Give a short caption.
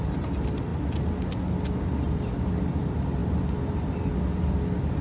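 Plastic clicks and clacks of a 3x3 Rubik's cube being turned fast, in bunches of quick turns, over a steady low cabin drone of a vehicle in motion.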